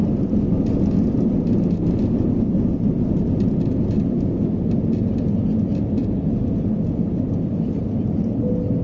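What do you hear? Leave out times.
Jet airliner's cabin during the takeoff roll and liftoff: the engines at takeoff power make a loud, steady, deep rumble together with the runway noise.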